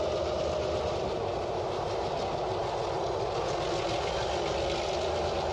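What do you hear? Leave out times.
Diesel locomotive of an ore train running, a loud steady engine rumble with a constant whine over it.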